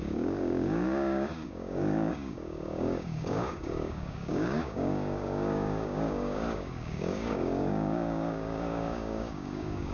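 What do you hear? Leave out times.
Motocross bike engine heard on board, revving hard and dropping off again and again as it is ridden around a dirt track, the pitch climbing through each straight and falling as the throttle is shut.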